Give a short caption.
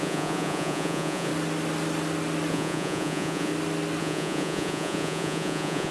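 Accord 40FX CNC machining centre running a spinning abrasive sanding brush along the edge of a wooden panel: a steady machine hum with a few constant tones under a hiss.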